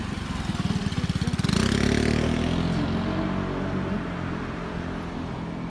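A motor scooter passes close by. Its small engine grows louder to a peak about one and a half seconds in, then falls in pitch and fades as it moves away.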